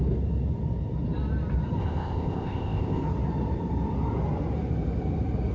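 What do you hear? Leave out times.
Alstom Movia R151 metro train heard from inside the car while running between stations: a steady low rumble of wheels on rail with a steady high whine above it, and a few brief clicks.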